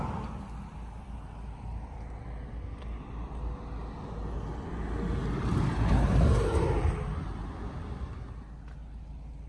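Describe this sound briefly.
Road traffic passing by.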